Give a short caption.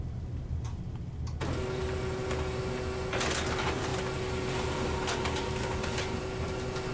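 HP printer printing a page.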